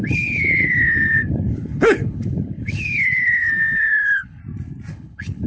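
A person whistling to a flock of pigeons in flight: two long mouth whistles, each falling steadily in pitch. A single short sharp yelp comes between them, about one and a half seconds in, and short rising chirp-whistles begin near the end.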